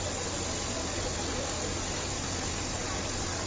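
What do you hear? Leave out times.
Momos deep-frying in hot oil: a steady, even sizzle.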